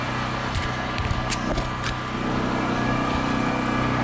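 An engine running steadily at an even idle, with a few sharp clicks between about one and two seconds in.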